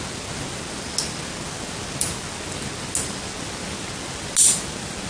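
Small magnetic balls snapping together: four separate sharp clicks about a second apart, the last one the loudest.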